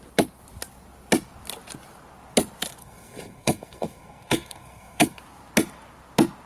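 An axe chopping into a freshly peeled log sawhorse leg: nine sharp strikes, roughly one a second and coming a little quicker towards the end, with wood chips splitting off.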